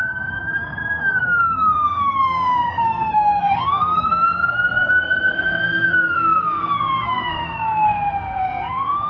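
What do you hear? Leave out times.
Emergency vehicle siren on a slow wail.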